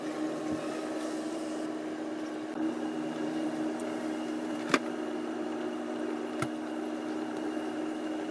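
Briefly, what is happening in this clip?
A big aluminium pan of octopus boiling hard on a gas stove: steady bubbling and burner noise with a low hum, and a few light clinks of a metal spatula against the pan.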